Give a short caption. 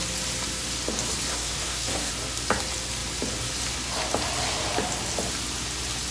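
Sliced ginger and garlic sizzling in oil in a stone-coated wok, sautéed until golden while a wooden spatula stirs and scrapes through them. A steady sizzle with scattered sharp clicks.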